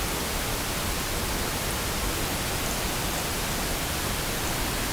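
Steady hiss of recording background noise, even and unchanging, with no distinct sound events.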